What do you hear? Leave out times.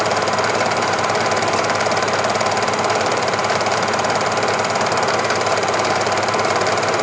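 Cine film projector running with a steady, rapid mechanical chatter.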